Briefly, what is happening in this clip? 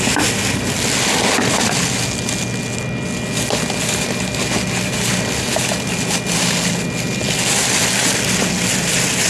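Plastic crinkling and rustling with scattered light clicks and knocks as a capsule blender and its plastic wrapping are handled.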